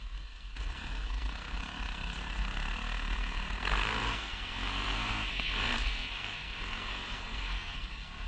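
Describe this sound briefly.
450-class single-cylinder four-stroke enduro bike engine running under way on a dirt trail, with the throttle rising and falling.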